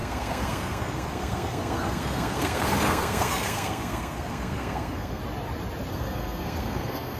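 Gentle ocean surf washing onto the sand at the water's edge, a steady rush with one louder wave about two and a half seconds in.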